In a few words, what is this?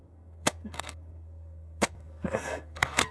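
air rifle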